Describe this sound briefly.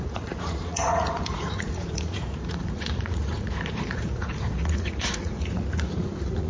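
Pinscher dog eating food chunks from a plate.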